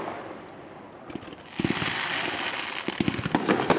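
Aerial fireworks shells bursting overhead: a sharp bang a little under two seconds in, then a dense crackling of many small pops from the bursting stars, with more bangs near the end.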